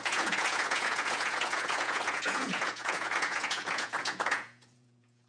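A small group of people clapping their hands in applause, dense and steady, then stopping suddenly near the end.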